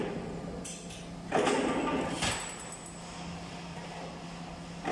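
Workshop noise of machine parts being handled and fitted during assembly: a few short knocks and rattles, with a sharp click about two and a half seconds in, over a steady low hum.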